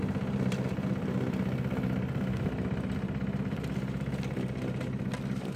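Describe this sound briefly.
Small petrol engine of a driverless lawn mower running steadily as the mower drives across the grass.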